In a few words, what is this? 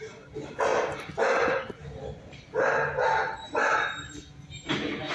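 dog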